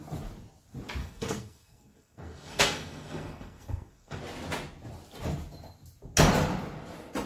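Frigidaire gas range being pulled out from between the counters: irregular scraping and clunking of its metal body. The loudest knocks come a little under two and a half seconds in and again about six seconds in.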